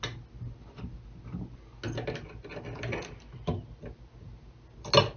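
Irregular light clicks and metal ticks of a small screwdriver working screws out of the metal RF shield over a Dell Wyse 5060 thin client's memory slots. One sharper tap comes near the end.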